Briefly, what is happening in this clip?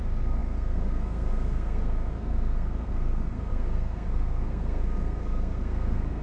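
Car engine and cabin rumble heard from inside the car, first waiting in traffic.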